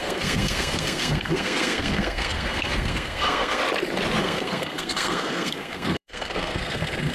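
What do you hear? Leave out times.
Mountain bike riding over a rough dirt trail: tyre crunch and continual rattling of the bike and handlebar-mounted camera, with wind on the microphone.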